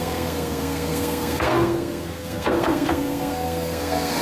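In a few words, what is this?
track loader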